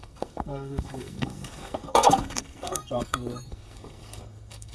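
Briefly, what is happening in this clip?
Indistinct voices under a car, mixed with sharp metallic clinks and knocks of tools and parts, and handling noise as the camera is picked up and moved.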